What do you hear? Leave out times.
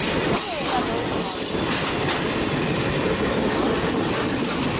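Passenger cars of a steam-hauled excursion train rolling past at close range, a loud steady rumble of wheels on rail.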